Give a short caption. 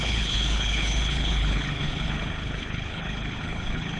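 Indoor rental go-kart engine running at speed, heard from on board the kart: a steady, loud low rumble.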